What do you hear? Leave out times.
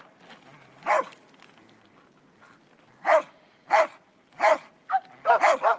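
A large dog barking repeatedly in quick clusters of two to four sharp barks.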